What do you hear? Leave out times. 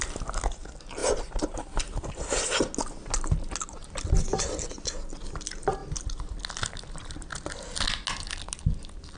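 Close-miked eating sounds of a person chewing and crunching curried mutton head meat, in an irregular run of small clicks and crackles.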